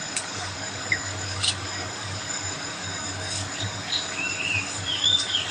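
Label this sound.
room tone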